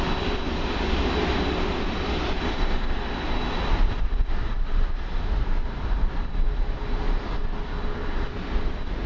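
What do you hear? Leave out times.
Jet engines of an Airbus A380, its four Rolls-Royce Trent 970 turbofans, running at taxi power. A steady, loud jet rumble.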